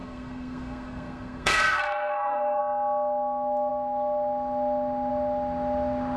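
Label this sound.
temple bell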